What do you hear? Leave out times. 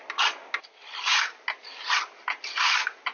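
Peeled fresh ginger root slid back and forth across the blade of a wooden mandoline slicer, cutting thin slices with a rasping stroke on each pass.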